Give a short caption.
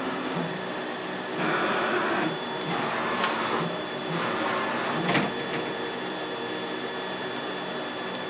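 Bridgeport VMC 600 CNC vertical machining centre running: a steady mechanical hum with several whining tones from its spindle and axis drives.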